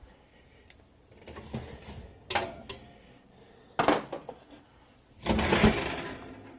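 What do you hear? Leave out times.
Metal clatter of a pan on the racks of a kitchen oven: a few sharp clinks.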